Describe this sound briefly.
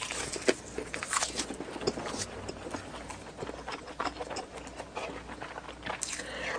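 Close-miked eating: a person biting and chewing, with a dense run of irregular wet clicks.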